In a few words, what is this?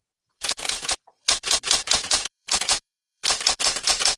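typewriter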